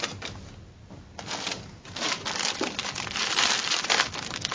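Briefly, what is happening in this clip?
Clear plastic bags crinkling in the hands.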